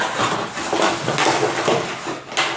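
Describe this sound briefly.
Cardboard boxes and paper being handled on a table: rustling.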